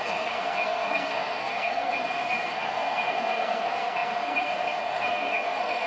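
O gauge three-rail model trains running: the steady hum and rolling rattle of diesel locomotives' motors and wheels on the track, with a steady high whine.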